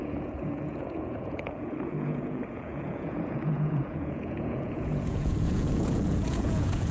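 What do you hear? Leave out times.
Jet ski engine running under way, with wind buffeting the microphone and water rushing past the hull.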